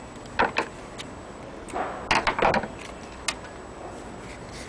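A few sharp, irregular clicks and knocks: a pair about half a second in, a quick cluster of several about two and a half seconds in, and a last single click near the end.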